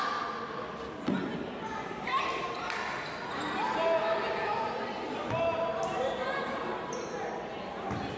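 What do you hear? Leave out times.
Basketballs bouncing on a hardwood gym floor during a youth game, mixed with kids' voices calling out, all echoing in a large gymnasium.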